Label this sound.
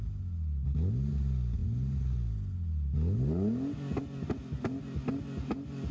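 car exhaust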